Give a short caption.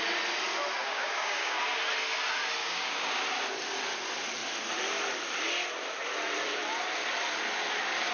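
A pack of dirt-track stock cars racing, their engines revving up and down as they run the oval.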